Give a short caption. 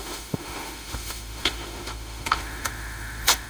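Cookware being handled on a gas hob.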